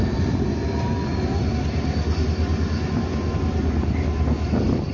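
16339 CSMT Mumbai–Nagercoil Express train running as it leaves a station: a loud, steady low rumble with a thin high whine over it, easing slightly about five seconds in.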